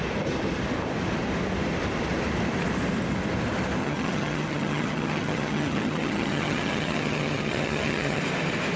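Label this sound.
diesel train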